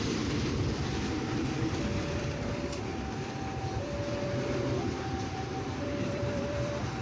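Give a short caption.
KAI diesel locomotive and its passenger coaches passing close by, the engine running and the wheels rumbling on the rails.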